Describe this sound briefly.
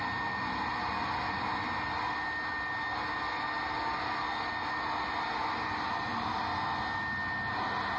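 Handheld hair dryer running steadily, a continuous rush of blown air with a thin, steady high whine over it.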